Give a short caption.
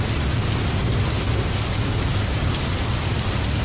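Steady rain falling, with low rolling thunder swelling up a few times.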